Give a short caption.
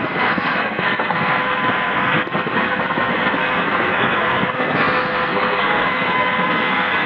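Steady rush of tyre and wind noise from a car driving at motorway speed, with a faint constant hum underneath.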